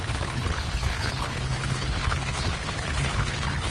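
Steady rain falling on grass and trees, an even hiss, with a low steady hum underneath.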